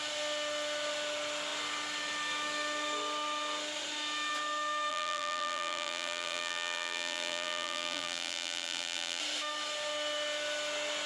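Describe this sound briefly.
CNC router spindle running with a steady whine while its carving bit cuts a relief pattern into a wooden panel, with a hiss from the cut.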